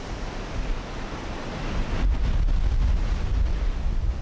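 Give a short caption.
Large storm waves breaking and washing up a gravel lake shore in a gale, the surf rising and falling as each wave crashes. Strong wind buffets the microphone with a heavy low rumble throughout.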